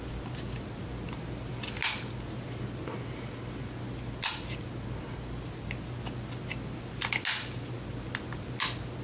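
Handheld corner-rounder punch snapping through a small paper label, four sharp clicks a couple of seconds apart as each corner is rounded, with a few smaller ticks as the paper is repositioned in the punch.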